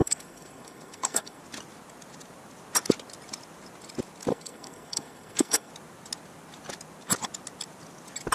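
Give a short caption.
Steel wrenches clinking and tapping against the head studs and cast-iron block of a Jaguar 2.4 L XK6 engine as the head studs are worked out.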